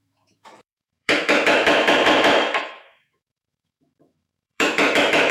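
Hammer rapidly tapping a sharp wood chisel around the marked hinge outline on a door edge, scoring out the hinge slot. The strikes come in two quick runs of about six a second, the second starting roughly two seconds after the first ends.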